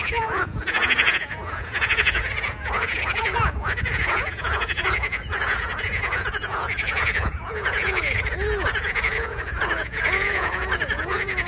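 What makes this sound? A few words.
frog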